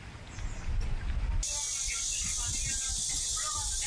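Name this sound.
cicada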